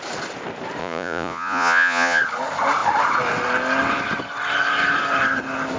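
Rally car sliding through a loose gravel corner. After a couple of seconds of hissing wind and gravel, the engine comes in hard at high revs, its pitch rising and falling, and then holds a steady high note before easing off near the end.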